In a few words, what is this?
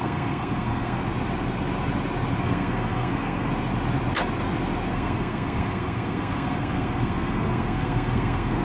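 car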